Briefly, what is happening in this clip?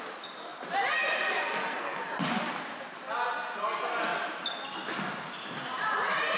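The sounds of an indoor floorball game.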